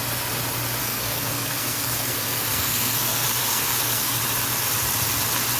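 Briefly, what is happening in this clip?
Diced nopales sizzling in oil in a skillet.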